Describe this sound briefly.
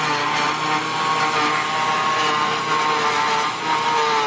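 A John Deere tractor engine running steadily under load, driving a trailed forage harvester that chops grass and blows it into a trailer. The engine and the chopper make a continuous, slightly wavering hum of several tones.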